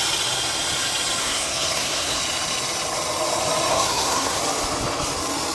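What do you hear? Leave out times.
Steady hiss of air escaping through the loosened air release screws on the Manor Trio filter housings as water flows in at partial pressure to fill them.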